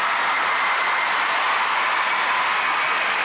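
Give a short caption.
A large arena crowd applauding and cheering, a steady dense wash of clapping that holds at the same level throughout.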